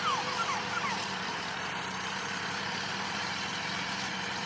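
A mini tractor's small motor running steadily at an even pitch. A few short, high, gliding chirps come in the first second.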